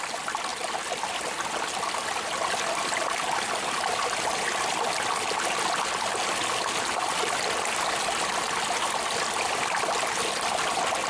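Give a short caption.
Running water flowing steadily like a stream, with a trickling, splashing hiss.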